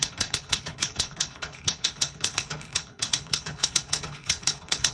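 1968 Smith-Corona Super Sterling manual portable typewriter being typed on: a fast, steady run of typebar strikes, about six keystrokes a second. The keys strike cleanly, with none skipping or sticking.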